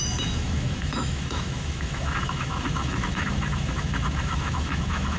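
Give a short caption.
A small metal spatula stirring and scraping chopped garlic frying in oil in a miniature metal wok.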